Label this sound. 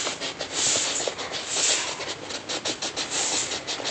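crayon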